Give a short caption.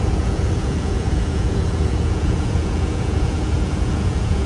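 Steady low rumble and airy hiss of an airliner's cockpit in flight on the landing approach, with engine and airflow noise holding even throughout.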